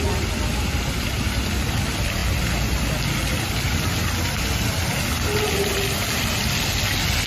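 Pond fountain jets spraying and splashing back onto the water, a steady, even rushing hiss.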